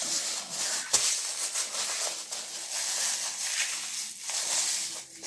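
Paper napkin rustling and crumpling close to the microphone as greasy hands are wiped, with one sharp click about a second in.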